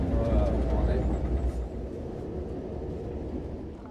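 Low rumble of the MAN KAT off-road truck driving, heard from inside the cab, with faint voices early on; the rumble drops away about halfway through, leaving a quieter steady noise.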